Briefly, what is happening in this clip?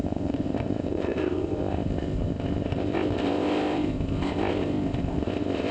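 Sport quad's engine running and revving under throttle as it rides over sand, with rattling from the machine.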